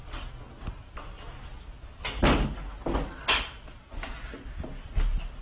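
Bangs and knocks on a door: several sharp knocks, the two loudest about two and three seconds in, over a steady low hum.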